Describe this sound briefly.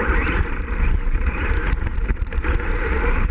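Traxxas X-Maxx 6x6 electric RC monster truck heard from a camera mounted on the truck, driving fast over gravel and grass.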